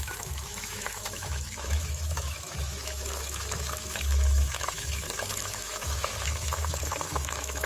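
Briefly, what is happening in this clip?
Fish frying in hot oil, a steady sizzle with many small crackles and pops.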